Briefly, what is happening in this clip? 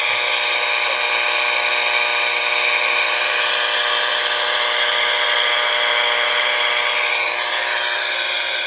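Audio from a homemade FU-25 vacuum-tube shortwave receiver: steady static hiss laced with a buzzy whine of many steady tones.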